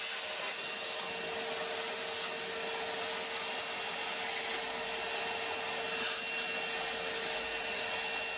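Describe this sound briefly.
Vacuum cleaner running steadily with a high, even whine, its nozzle sucking up metal swarf from drilling and tapping.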